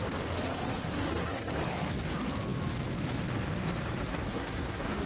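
Tornado wind rushing without a break: a heavy, steady noise, strongest in the low end.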